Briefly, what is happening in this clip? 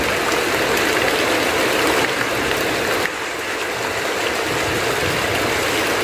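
Heavy rain falling steadily, with runoff pouring off a roof edge in streams.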